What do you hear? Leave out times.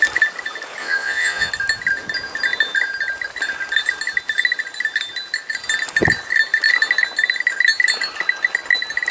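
Small metal bells jingling without a break, their ringing pulsing unevenly as the bells are shaken.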